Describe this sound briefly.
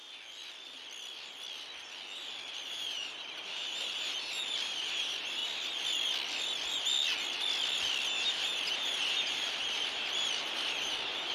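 Tern colony, mainly Arctic terns, calling without pause.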